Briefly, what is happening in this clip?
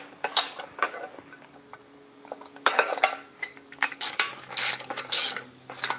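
Hand socket ratchet clicking in bursts of rapid ticks as bolts and lock nuts are run down on a steel motorcycle luggage rack, with scattered clinks of small hardware between the bursts.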